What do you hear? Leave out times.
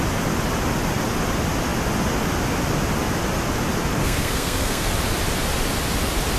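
Steady pink noise used as a headphone frequency-response test.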